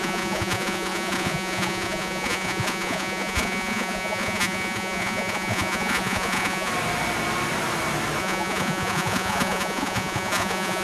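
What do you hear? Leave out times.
Steady outdoor background rush with a faint low hum, like distant traffic or machinery, with no distinct events.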